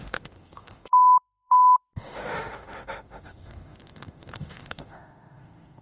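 A sharp strike of a golf club into bunker sand. About a second later come two short, steady censor beeps with dead silence around them, bleeping out a word, and then a brief burst of noise.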